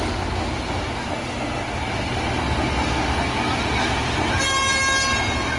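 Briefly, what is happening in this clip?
Diesel multiple unit of Sri Lanka Railways' S9/S10 class running with a steady low rumble.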